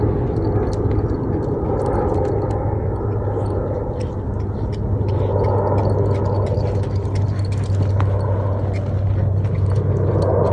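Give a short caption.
A horse loping on a sand arena, its hoofbeats thudding dully in the sand, over a steady low hum and rushing noise that is the loudest thing throughout.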